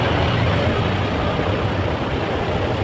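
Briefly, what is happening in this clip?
A small hand tool scraping and smoothing wet cement along a moulded corbel profile, a soft steady rasp.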